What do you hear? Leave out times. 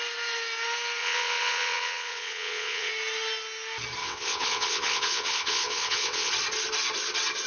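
A high-speed rotary tool with a sanding drum grinds rust off the steel finger ring of a scissors half, its steady whine wavering slightly in pitch as it bears on the metal.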